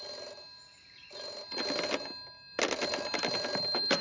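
A telephone ringing in repeated bursts, about three in a row, as a call waits to be answered.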